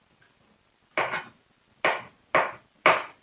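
Chef's knife slicing through mushrooms and striking the cutting board, five separate cuts at uneven intervals starting about half a second in.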